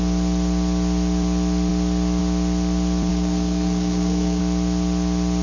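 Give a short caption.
Steady electrical mains hum with faint hiss, and no room sound or voices.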